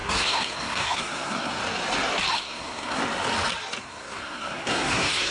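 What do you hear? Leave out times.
HO-scale AFX Tomy Super Racing Turbo slot cars racing, their small electric motors whining and their pickups running on the track, swelling loudly each time a car passes close.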